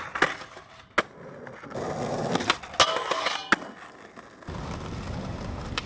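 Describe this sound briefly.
Skateboard wheels rolling on concrete, with sharp clacks of boards popping and landing.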